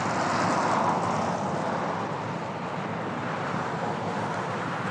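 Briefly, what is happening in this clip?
Road traffic passing over a steady outdoor rumble, with several slow swells as vehicles go by.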